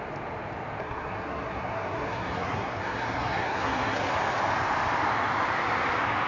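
Airbus A340-300 jet airliner rolling out after landing, its engines a steady rushing noise with a low rumble that grows slowly louder.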